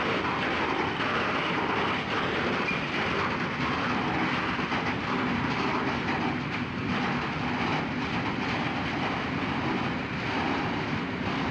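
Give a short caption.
Heavy coal-loaded freight train hauled by several diesel locomotives pulling out.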